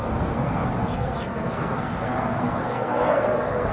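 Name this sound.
airplane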